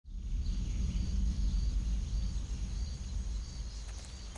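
Woodland ambience starting after a brief silence: a steady low rumble with a faint, short, high chirp repeating about twice a second.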